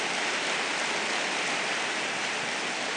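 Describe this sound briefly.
A large seated audience applauding.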